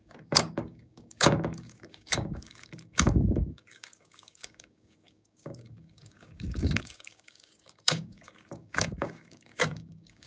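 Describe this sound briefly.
Slime mixed with foam beads being pressed and folded by hand: sticky squelches and sharp crackling pops of trapped air.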